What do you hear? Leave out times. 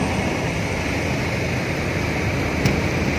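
Car engine running at low speed, heard inside the cabin, with the steady rush and swish of floodwater against the car as it wades through a flooded road.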